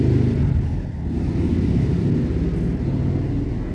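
Steady low rumble of shop background noise.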